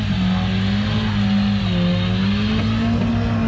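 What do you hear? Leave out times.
Front-wheel-drive Volkswagen Golf hatchback doing a burnout.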